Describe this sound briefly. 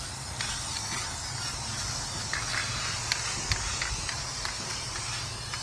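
Aerosol spray can laying a third coat of gold engine paint onto a valve cover.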